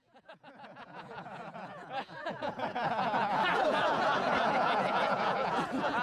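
A group of people laughing together, as in a laughter yoga session: many voices overlapping. The laughter fades in out of silence and builds to a loud, continuous crescendo by the middle.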